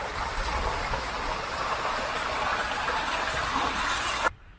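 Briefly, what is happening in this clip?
Fountain jets splashing into a shallow basin: a steady rush of falling water.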